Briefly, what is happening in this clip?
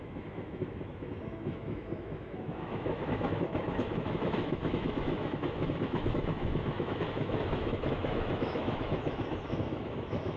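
Passenger train running on broad-gauge track, heard from aboard: a steady rumble with the clatter of wheels over the rails.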